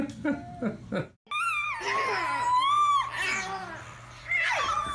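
Babies laughing and squealing: a quick run of short laughs, then after a brief break long high-pitched squeals whose pitch glides up and down.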